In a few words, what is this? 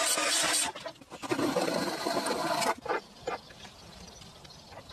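circular saw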